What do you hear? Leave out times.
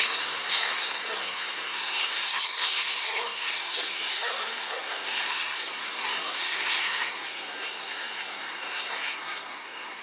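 Freight train cars passing close by, covered hoppers and double-stack container cars: steel wheels rolling on the rails with high-pitched flange squeal that comes and goes.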